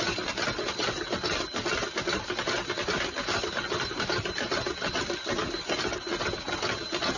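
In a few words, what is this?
alarm clock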